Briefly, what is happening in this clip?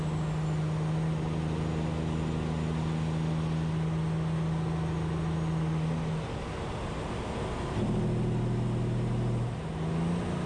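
Peterbilt 389's straight-piped diesel engine running under load, heard inside the cab.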